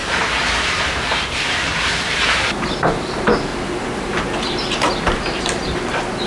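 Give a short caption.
Hands and a small tool rubbing and scraping across a sheet laid on a wooden workbench, a steady hissing swish.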